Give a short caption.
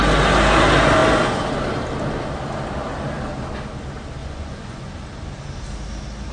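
Low steady rumble inside a car.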